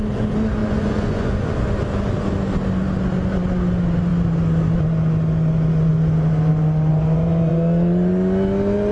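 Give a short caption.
Sport motorcycle engine running at road speed, its pitch slowly rising and falling several times as the throttle is rolled on and off. Steady wind rush sits underneath.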